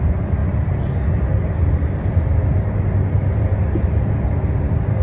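Steady low outdoor rumble with no distinct events in it.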